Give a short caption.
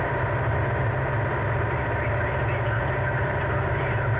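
Single-engine light aircraft's piston engine and propeller running at a steady, even drone, heard from inside the cabin.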